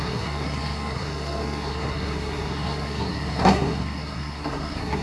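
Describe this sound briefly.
Bobcat S70 skid steer's small three-cylinder diesel engine running steadily as the loader drives and turns on gravel.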